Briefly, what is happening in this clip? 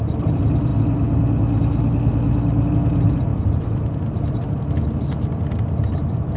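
Inside a 2007 MCI D4500CL coach under way.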